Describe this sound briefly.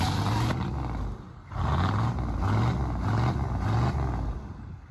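Chevrolet pickup's turbo diesel engine idling.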